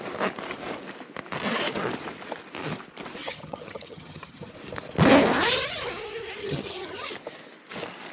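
Nylon tent fabric rustling and a tent door zipper being worked open, with a long, louder rasp about five seconds in.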